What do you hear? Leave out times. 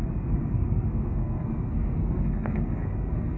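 Steady road and engine noise heard from inside a car cabin at highway speed, an even low rumble.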